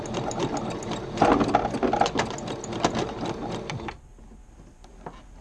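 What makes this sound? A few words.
sewing machine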